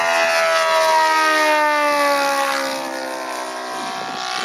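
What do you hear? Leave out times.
Saito FG-90R3 three-cylinder four-stroke radial petrol engine running in flight on a large scale model La-7 warbird. Its pitch slides down and back up several times as the plane flies its passes.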